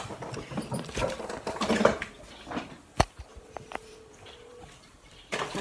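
Irregular knocks and rustles of movement and handling, with one sharp click about three seconds in and a louder scuffle near the end.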